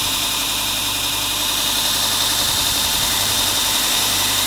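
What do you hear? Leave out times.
Electric motor of a Robert Sorby ProEdge sharpener running steadily, spinning a buffing mop charged with green honing compound while a plane blade is honed against its underside. It gives a constant hum with a steady high whine.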